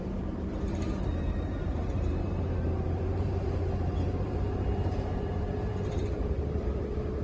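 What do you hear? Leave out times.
Inside the cabin of a New Flyer D60LFR articulated diesel bus under way: the Cummins ISL9 diesel's steady low rumble with road noise and scattered rattles.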